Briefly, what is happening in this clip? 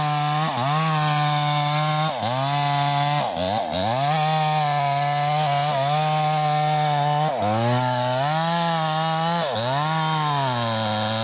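Two-stroke New West 588 chainsaw cutting into a teak trunk at full throttle.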